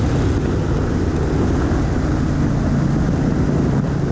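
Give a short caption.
Motorcycle engine running steadily at road speed, its pitch shifting a little with the throttle, with wind rushing over the bike-mounted camera's microphone.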